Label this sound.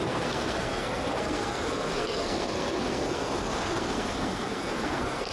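waves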